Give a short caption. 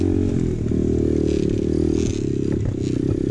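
2020 Apollo RFZ Open 125cc pit bike's single-cylinder four-stroke engine running under load while climbing a rough trail, its pitch rising and falling over and over with the throttle.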